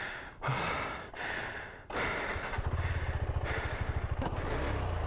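KTM 390 Adventure's single-cylinder engine running at low revs, its exhaust pulsing rapidly and evenly, loud from about halfway on. Before that there is a rushing noise with short breaks.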